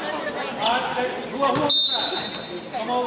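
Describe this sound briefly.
Live basketball play on a hardwood gym floor: the ball being dribbled and bounced, with many short squeaks and players and spectators calling out, all echoing in the gym.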